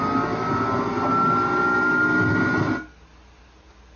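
Sports car engine running hard at speed as the car races past, a rising whine over a dense roar. It cuts off abruptly about three seconds in, leaving a low hiss.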